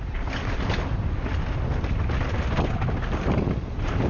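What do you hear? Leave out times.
Wind buffeting the microphone of a mountain bike POV camera at speed, with the bike knocking and rattling over the dirt.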